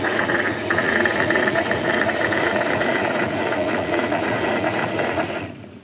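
OO gauge Class 08 shunter model running along the track under power, its small electric motor and gears whirring with a steady high whine as it pushes another locomotive; the noise stops about six seconds in as it comes to a halt.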